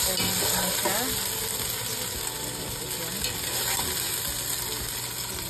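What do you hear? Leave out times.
Potato cubes frying in hot oil in a non-stick pan, the oil sizzling steadily. Over it come a few sharp clicks and scrapes as a metal mesh strainer ladle stirs and scoops the potatoes out of the pan.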